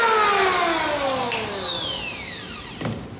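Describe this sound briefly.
Makita handheld electric power planer cutting cedar: its motor whine sags in pitch each time the cutter roller bites into the wood, with a loud hiss of shavings during each of about four passes.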